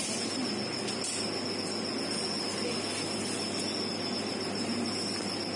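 Steady background room noise with a constant high-pitched whine and a couple of faint ticks.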